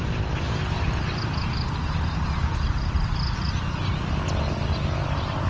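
Outdoor background: a steady low rumble with short runs of high, quickly repeated chirps from birds or insects.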